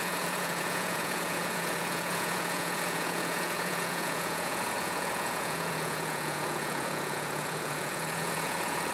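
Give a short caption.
Van's RV-12 light aircraft's Rotax 912 flat-four engine idling steadily with the propeller turning, on the newly built plane's first engine run.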